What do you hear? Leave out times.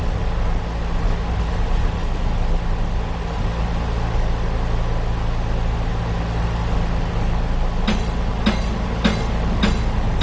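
P865 light-rail car #144 running on old jointed track, heard from its cab: a steady low hum.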